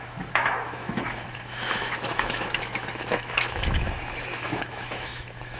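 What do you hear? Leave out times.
Handling of rope and gear on gravel: scattered clicks, rustles and knocks.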